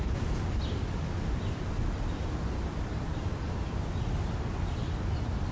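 Steady low outdoor rumble with a few faint, short bird chirps, about a second in and again a couple of times later.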